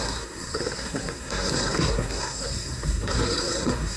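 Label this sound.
human purring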